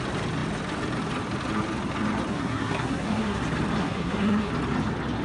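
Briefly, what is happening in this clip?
Tractor diesel engine running steadily at a constant speed, driving a double-worm pugmill through its PTO shaft and belt drive, with the machine's twin augers turning empty.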